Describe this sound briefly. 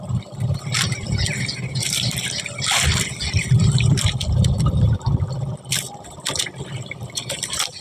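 Water splashing and dripping around a small fishing boat, with scattered sharp knocks and splashes.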